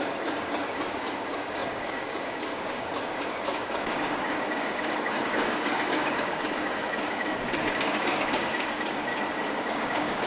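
A Class 37 diesel locomotive's English Electric V12 engine idling with a steady hum and a thin high whine. A run of faint clicks comes through the middle.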